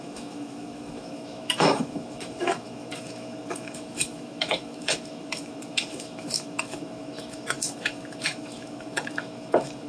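Wooden spoon knocking and scraping against a square nonstick skillet while stirring pork, vegetables and ramen, in many short irregular taps, with one loud knock about one and a half seconds in. A faint steady hum runs underneath.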